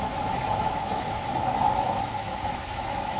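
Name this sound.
pond noise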